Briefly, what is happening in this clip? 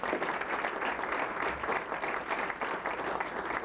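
Audience applauding: many hands clapping steadily for an award handed over.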